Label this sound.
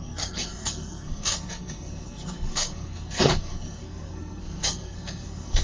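chair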